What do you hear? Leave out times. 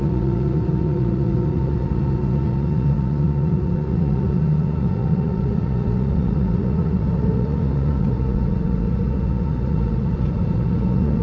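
Airbus A320 cabin noise from a window seat over the wing: a steady low rumble with several steady whining tones from the aircraft's engines and systems.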